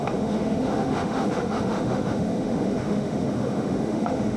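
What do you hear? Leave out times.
Steady hiss of burger buns toasting in a hot non-stick frying pan, with a couple of light clicks as the buns are lifted and set back down.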